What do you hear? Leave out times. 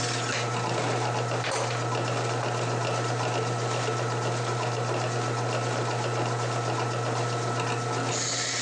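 Drill press motor running steadily while a 17/64-inch bit enlarges the holes in fender washers held in tongue-and-groove pliers.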